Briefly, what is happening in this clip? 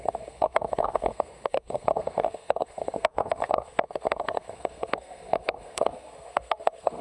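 Muffled underwater sound of a camera lowered from a kayak.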